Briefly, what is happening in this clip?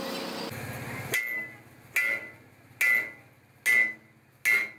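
Hammer blows on a steel trailer axle, about seven ringing strikes in quick succession.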